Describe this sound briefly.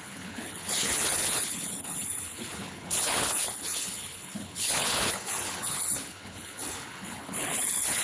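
Automatic pouch filling machine running.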